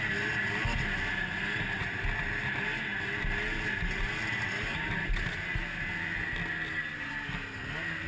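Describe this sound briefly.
2006 Ski-Doo MXZ 440 two-stroke snowmobile engine revving up and down hard under race throttle, heard from the rider's helmet, with frequent knocks and thumps.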